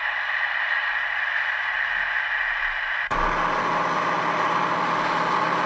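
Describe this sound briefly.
Model locomotive sound from a DCC sound decoder, played in turn through a series of small model-railway speakers.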